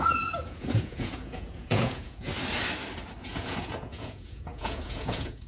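Cardboard shipping box being opened and handled by hand: flaps pulled open and pushed about, with a sharp thump about two seconds in and scattered rustling and knocks as the contents are rummaged.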